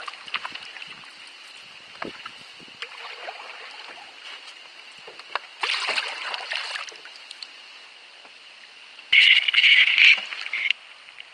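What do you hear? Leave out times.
Canoe paddle strokes in river water.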